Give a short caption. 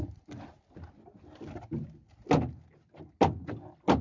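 Irregular knocks and thuds on a small fishing boat as fish and a wooden cutting board are handled on a cooler lid.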